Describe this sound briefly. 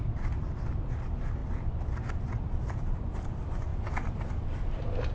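Small bristle detail brush scrubbing between the spokes and inside the barrel of an alloy wheel: irregular scratchy brushing strokes with light clicks.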